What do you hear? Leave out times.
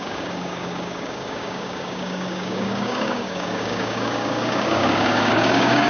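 The three-cylinder turbo diesel of a 2016 John Deere 5045E tractor starts and settles into a steady idle.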